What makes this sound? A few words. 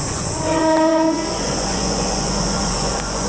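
train horn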